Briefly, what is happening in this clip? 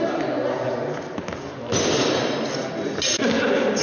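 Indistinct voices of many people talking in an echoing sports hall.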